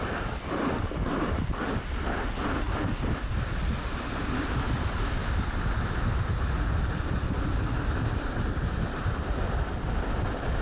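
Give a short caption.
Wind buffeting the microphone with a heavy low rumble, over the tyre and frame noise of a mountain bike rolling fast down a car-packed snowy road, with scattered clicks and rattles.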